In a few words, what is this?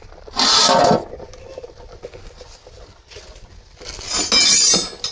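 pot lid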